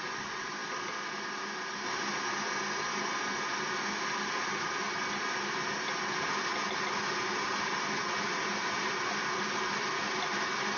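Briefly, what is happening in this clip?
Electric stand mixer running steadily, its motor whining as the beater turns through cheesecake batter in a metal bowl while flour is being beaten in.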